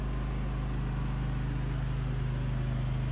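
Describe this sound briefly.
Gravely zero-turn riding mower's petrol engine running steadily.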